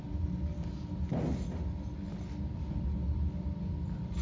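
Low steady rumble of a hall's background with a faint hum, and one short dull thud with a falling tone about one and a half seconds in.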